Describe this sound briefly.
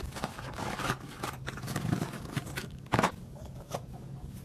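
Hands handling glass canisters with cork lids on a countertop: scattered clicks and thunks of glass and cork, with several stretches of crinkly tearing as a sticker label is peeled off.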